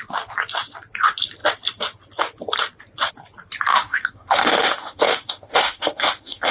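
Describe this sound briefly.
Close-miked crunching and chewing of crisp green chili kimchi: a steady run of quick, sharp crunches.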